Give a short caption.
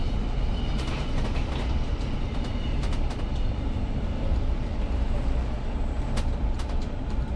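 VDL city bus driving, heard from inside the driver's cab: a steady low rumble of running and road noise, with scattered small clicks and rattles.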